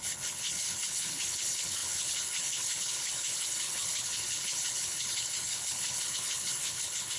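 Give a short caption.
Rhythmic scraping made of many quick, hissy strokes.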